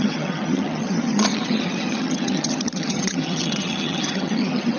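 Dry petunia seed pods crackling and rustling as fingers crumble them, with tiny seeds pattering onto a plastic lid; the crackling is busiest about two and a half seconds in.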